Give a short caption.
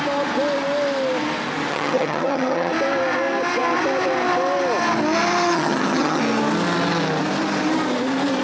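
Modified sedan race cars racing on a dirt speedway: several engines running at once, their pitch rising and falling as they rev through the turns and back off.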